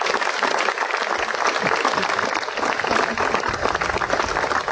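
A small crowd applauding: dense, steady handclapping.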